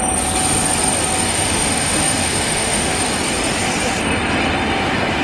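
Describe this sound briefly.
Passenger coaches rolling slowly along the platform line, a continuous rumble with the wheels squealing.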